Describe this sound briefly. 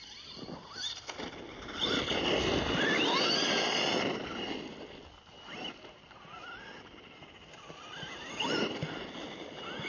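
Traxxas Stampede radio-controlled monster truck driving on gravel, its motor whining up and down in pitch over the crunch of the tyres.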